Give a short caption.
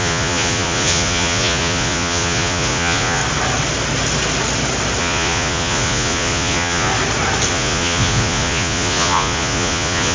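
Steady rain falling during a typhoon, with a few faint, sharper drop ticks scattered through it.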